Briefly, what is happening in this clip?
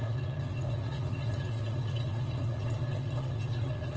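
Steady low hum with a faint, even hiss of water running into a bathtub, unchanging throughout.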